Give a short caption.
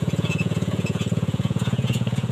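Suzuki Satria FU 150cc single-cylinder four-stroke motorcycle engine powering a homemade buggy, running at a steady, even pitch with scattered light rattles and clicks.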